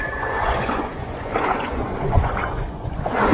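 Small waves washing and splashing in shallow surf, with a louder rush of breaking surf starting near the end.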